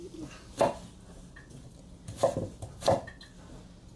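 Kitchen knife chopping the last of a diced onion around the root end on a cutting board: four separate knife strikes on the board, spaced unevenly, the last near the end.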